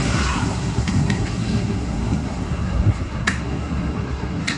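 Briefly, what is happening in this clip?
Steel nail nippers snipping through a thick toenail.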